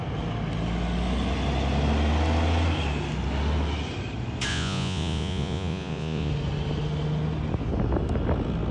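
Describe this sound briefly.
Heavy diesel truck engine running under load, its pitch stepping up and down as it pulls and changes speed.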